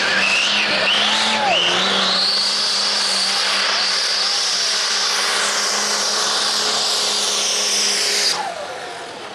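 Diesel pickup truck at full throttle pulling a weight-transfer sled. The engine is held at high, steady revs under load, with a loud high turbo whistle that climbs about one and a half seconds in and then holds. Near the end the engine noise drops off suddenly.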